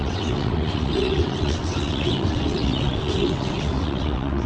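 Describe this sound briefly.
Doves cooing over and over, soft low calls that keep coming, with steady high chirping of small birds behind them.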